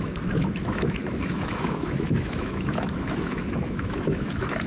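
Wind-driven water lapping against a bass boat's hull, with wind on the microphone, scattered light knocks and one louder thump a little past two seconds in.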